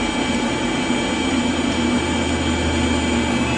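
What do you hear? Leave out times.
TIG welding a joint on stainless steel exhaust pipe: the arc and welder give a steady hum.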